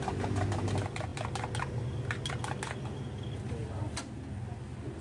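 Rapid, irregular clicking and tapping of kitchen utensils at a food stall counter for about three seconds, then a few single taps, over a steady low rumble of road traffic.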